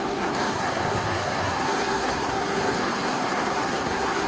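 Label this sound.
car engine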